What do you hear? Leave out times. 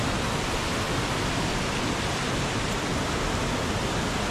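Bash Bish Falls, a waterfall whose final drop is 60 to 80 feet, pouring heavily into its pool: a steady, loud rush of falling water.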